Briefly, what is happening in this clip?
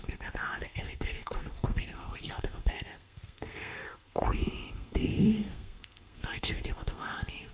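Close-up whispering into a microphone, broken up by many short, soft clicks.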